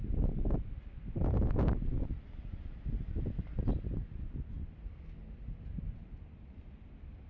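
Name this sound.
wind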